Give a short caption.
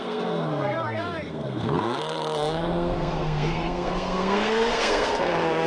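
Fiat Coupé Turbo racing through a slalom course, its engine revving up and dropping back again and again as it accelerates and brakes between corners.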